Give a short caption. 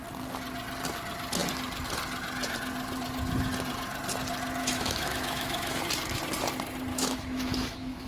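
Daewoo Matiz's small petrol engine idling with a steady drone and an even hum.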